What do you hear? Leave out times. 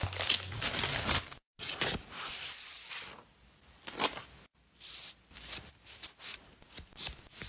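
Paper stationery (journal set, sticker sheet, hardcover planner) handled close to the microphone: irregular short rustles and light taps, with a few longer stretches of rustling.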